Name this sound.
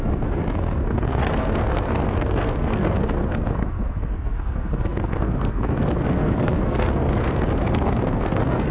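rumble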